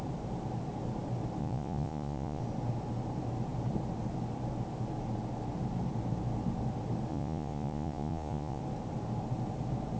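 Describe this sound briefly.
A steady low hum and rumble of background noise, level throughout, with a strong low band and no distinct clicks or knocks.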